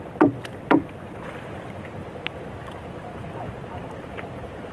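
Steady wind and sea hiss around a small fishing boat on open water, with two sharp knocks about half a second apart near the start.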